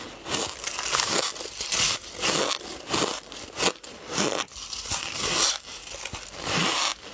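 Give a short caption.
Ice crunched and bitten close to the microphone.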